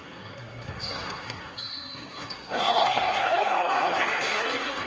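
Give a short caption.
A basketball bouncing on a gym floor amid sneaker squeaks, with players' voices echoing in the hall.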